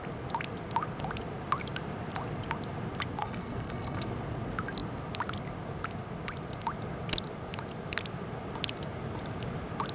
Royal National Park, NSW, Australia - Water drops near the edge of a coastal cliff
Recorded with an Olympus LS-5.
Royal National Park NSW, Australia, 5 July